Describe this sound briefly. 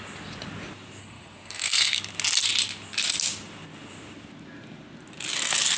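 Chains of toy dominoes toppling on a hard tiled floor.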